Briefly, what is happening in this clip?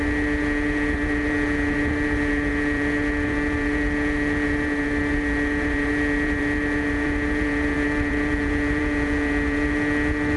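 Electric motor and propeller of a TBS Caipirinha FPV flying wing running at steady cruise throttle, a high even drone heard from the onboard camera with wind rumbling on the microphone.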